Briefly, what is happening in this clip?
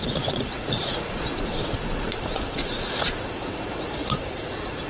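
Small metal clicks and knocks as a camping gas stove is screwed onto a propane canister and its pot supports are unfolded.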